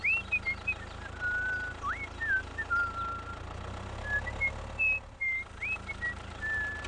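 Tractor engine running steadily with a low hum. A string of short whistled notes plays over it, some sliding quickly upward and some held briefly.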